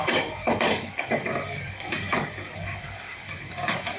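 Small metallic clicks and knocks of a hand screwdriver and screws against a TV's metal chassis and main board as the board's screws are worked. Four sharp clicks come in the first second, then a few fainter taps.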